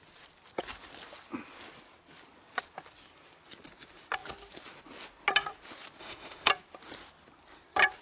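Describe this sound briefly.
Firewood being chopped by hand.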